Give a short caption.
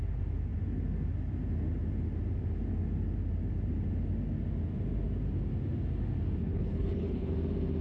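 Motorcycle engine running at low revs on the move.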